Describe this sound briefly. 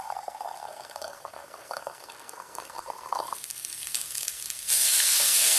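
Hot water is poured into a glass measuring cup, with a pitch that slowly rises as the cup fills.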